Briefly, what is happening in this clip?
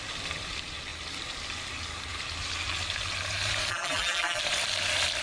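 Oxtail with chopped onion and garlic sizzling steadily in hot oil in a cast-iron potjie pot, browning and frying the onions toward glassy.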